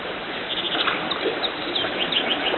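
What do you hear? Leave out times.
Birds chirping in short calls over a steady outdoor background noise.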